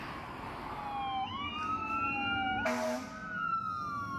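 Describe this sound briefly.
Fire engine sirens wailing.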